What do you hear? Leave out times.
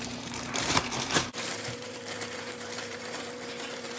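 Kitchen handling sounds.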